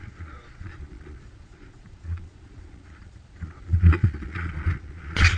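Wind rumbling on the microphone of a handlebar-mounted action camera, then loud knocks and rubbing from about three and a half seconds in as the camera is handled.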